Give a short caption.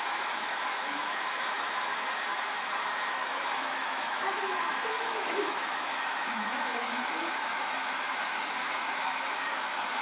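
Hand-held hair dryer blowing steadily, an even, unchanging rush of air and motor noise.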